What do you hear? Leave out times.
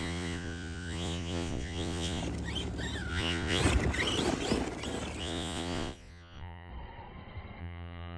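ARRMA Big Rock 6S RC monster truck's brushless motor whining, rising and falling in pitch as it revs hard, with its tyres spinning and sliding in loose dirt.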